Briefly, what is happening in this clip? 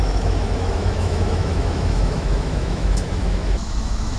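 Diesel freight locomotives and their train passing close by.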